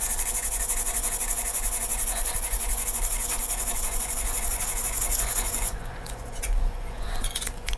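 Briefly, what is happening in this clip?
Steel Bahco card scraper rubbed back and forth flat on a wet Trend diamond stone, a steady scratchy grinding as its faces are flattened to take off the old edge.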